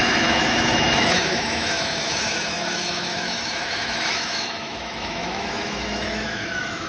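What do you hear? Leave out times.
WORX cordless sliding miter saw running and cutting through a wooden board.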